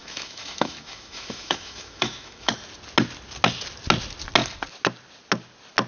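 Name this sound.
hand saw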